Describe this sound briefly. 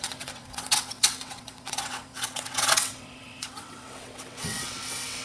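An 8mm video cassette being handled and pushed into the Sony EV-C3 VCR's front-loading cassette holder: a run of plastic clicks and knocks.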